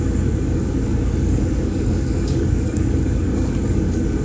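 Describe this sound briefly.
Steady low rumble aboard a passenger ship at sea.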